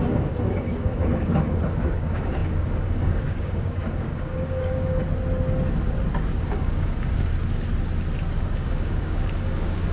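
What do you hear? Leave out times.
Hyundai crawler excavator's diesel engine running steadily while it works.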